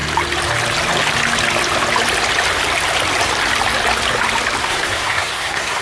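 Small shallow creek trickling over stones: a steady rush of running water with many small splashes and drips in it.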